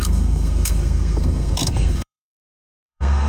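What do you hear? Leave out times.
Car cabin rumble from a slowly moving car.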